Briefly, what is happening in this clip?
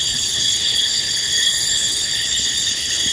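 A steady chorus of insects in dense tropical garden undergrowth: several high-pitched tones held together without a break.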